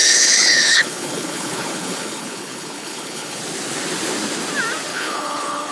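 Waves washing on a rocky shore, a steady rush. A young child's high-pitched voice trails off about half a second in, and a shorter vocal sound comes about four and a half seconds in.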